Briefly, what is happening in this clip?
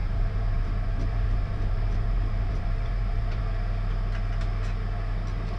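A steady low mains hum in a small plant room, with a few faint clicks and taps of a screwdriver working an old circuit breaker loose in a fuse board.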